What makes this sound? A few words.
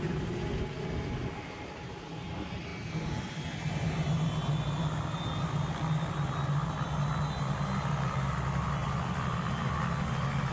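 helicopter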